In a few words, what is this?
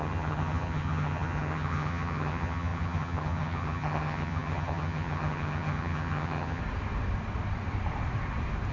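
wind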